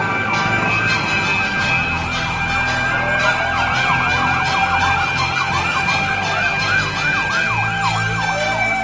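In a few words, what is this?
siren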